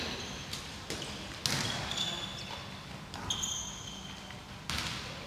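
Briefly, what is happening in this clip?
Rubber dodgeballs thudding and sneakers squeaking on a wooden sports-hall floor, echoing in the large hall. Several sharp thuds.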